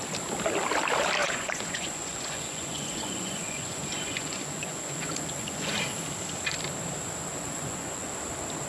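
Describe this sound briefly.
Kayak paddle splashing in the water over several strokes.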